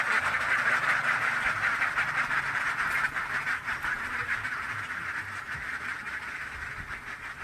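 A flock of brown laying ducks quacking together in a dense, continuous chorus that slowly fades as the flock moves away.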